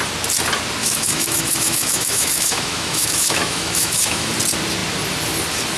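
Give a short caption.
Wire brush scrubbing corrosion off car battery terminals in short scratchy strokes.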